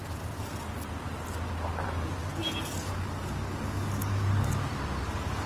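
Low, steady rumble of a motor vehicle engine running, swelling slightly about four seconds in, with faint scrapes and clicks of a small knife peeling potatoes.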